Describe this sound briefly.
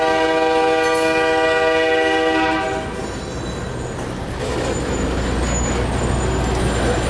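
A loaded freight train's tank cars and gondolas rolling slowly past.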